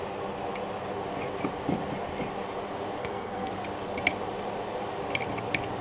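Pliers clicking and tapping lightly against the rim of a thick glass champagne bottle as they take hold of the nearly cracked-off ring to snap it free, a few small sharp clicks with the clearest about two-thirds of the way in. A steady low hum runs underneath.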